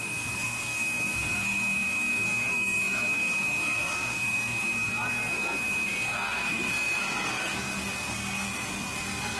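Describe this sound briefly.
A PET preform injection moulding line running.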